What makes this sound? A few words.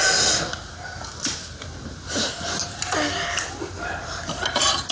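rooster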